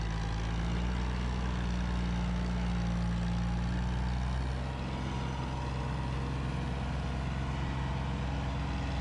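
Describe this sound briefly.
Sonalika DI-35 tractor's three-cylinder diesel engine running steadily under load, hauling a heavily loaded sand trolley over soft ground.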